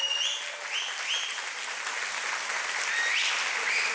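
Audience applauding a kickboxer's ring introduction, with several short high rising tones cutting through the clapping.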